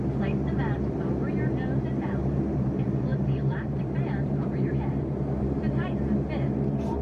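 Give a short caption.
Saab 340B+ GE CT7-9B turboprop engine and propeller running steadily just outside the cabin window, a deep drone of several steady tones while the aircraft taxis.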